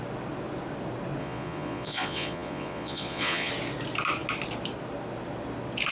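Several quiet, separate clicks at a computer, typical of a mouse and keys, starting about one and a half seconds in and loudest near the end, over faint room hiss.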